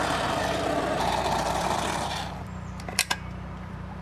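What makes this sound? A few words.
spray foam can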